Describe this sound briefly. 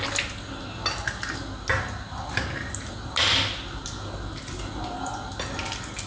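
A hand squishing and rubbing raw chicken wings in an oily spice marinade in a glass bowl: faint, irregular wet squelches and small clicks.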